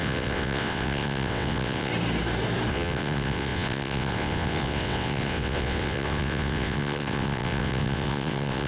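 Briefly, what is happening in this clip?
CrossCountry Voyager diesel-electric multiple unit moving slowly along the platform, its underfloor diesel engines giving a steady low hum.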